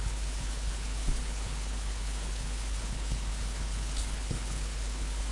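Steady low electrical hum with a few faint, soft taps.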